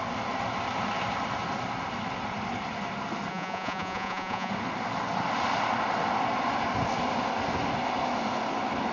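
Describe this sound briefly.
Twin-engined Fiat Littorina railcar running under power as it approaches.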